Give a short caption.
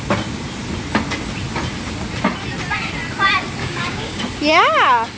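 Electric bumper cars running with a steady hum and hiss and scattered clicks and knocks.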